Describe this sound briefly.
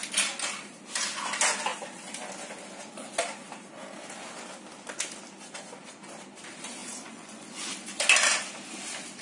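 Irregular clicks, taps and scrapes as hands handle LED backlight strips on a TV's sheet-metal back panel, with a few sharper metallic knocks.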